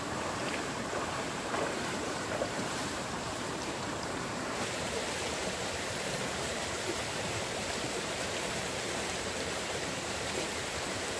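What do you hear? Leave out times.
Shallow rocky stream rushing over stones, a steady wash of water.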